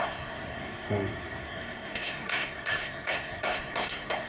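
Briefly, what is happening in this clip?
Cutlery clinking against plates as filling is scooped from a steel plate and spread over an omelette.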